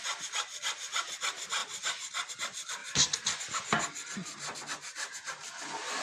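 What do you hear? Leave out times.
Steel hand blade shaving a wooden brace glued to a guitar soundboard, in quick, regular scraping strokes.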